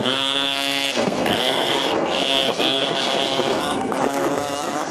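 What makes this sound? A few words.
RC car engine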